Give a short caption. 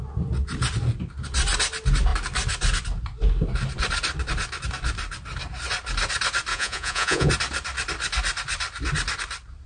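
Hand sanding of dried filler on a plastic model aircraft kit.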